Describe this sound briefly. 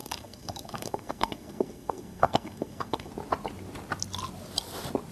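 Close-miked mouth sounds of eating cotton candy: many small wet smacks and clicks of lips and tongue at irregular intervals as the sugar floss melts in the mouth.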